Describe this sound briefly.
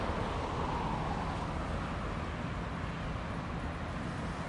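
Steady city street traffic.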